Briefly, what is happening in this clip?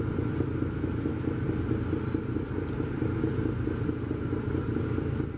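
Twin six-cylinder Daihatsu marine diesel engines of a large river passenger launch running steadily at cruising speed, with a fast, even rhythmic throb.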